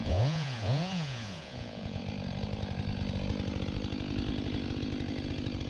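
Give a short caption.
Stihl MS 500i fuel-injected two-stroke chainsaw cutting into a standing tree's trunk.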